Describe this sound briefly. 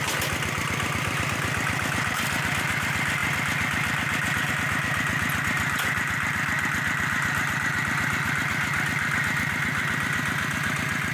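Two-wheel walking tractor's single-cylinder diesel engine running steadily as it ploughs.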